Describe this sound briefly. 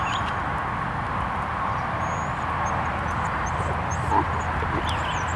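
A Thoroughbred horse's hoofbeats on the sand footing of a dressage arena, soft and faint under a steady background hiss.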